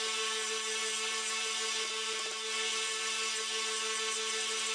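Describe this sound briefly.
Small bench belt sander with a coarse 40-grit belt running steadily, grinding the wooden handle of a machete: a constant motor hum under a bright sanding hiss.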